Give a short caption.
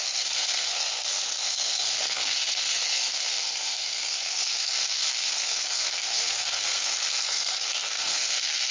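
Masala-coated potato pieces deep-frying in hot oil in a kadai: a steady sizzle of bubbling oil that swells louder a few times.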